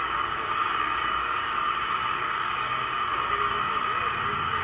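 Steady static hiss from a President Lincoln II+ CB radio receiving on 27.385 MHz lower sideband, with faint sideband voices showing through the noise near the end.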